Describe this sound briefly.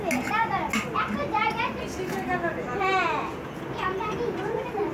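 Several young children talking and calling out over one another as they play, their high voices overlapping.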